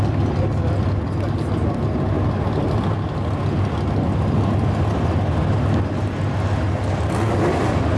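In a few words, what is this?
race car engine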